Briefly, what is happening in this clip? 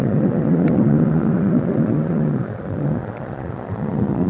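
Canadair CL-215 water bomber flying overhead just after takeoff: the steady drone of its two Pratt & Whitney R-2800 radial piston engines and propellers.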